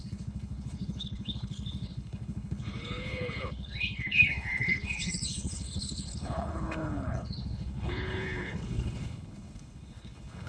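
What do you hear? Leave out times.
A herd of cattle mooing again and again, short calls from several animals overlapping.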